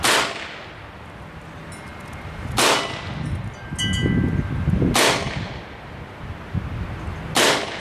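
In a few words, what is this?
air pistol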